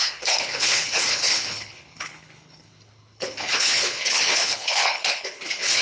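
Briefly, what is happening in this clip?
Silk-saree handloom with a punched-card jacquard being worked.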